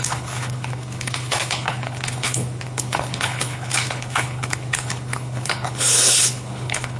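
Sharp plastic clicks and taps of a blister-pack tray being handled while the sticky tape sealing it is cut, with one short tearing sound about six seconds in. A steady low hum runs underneath.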